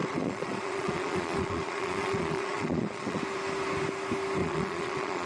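Wind rumbling and buffeting on the microphone, over a steady low hum that cuts off at the end.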